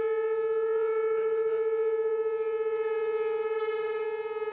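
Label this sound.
conch shell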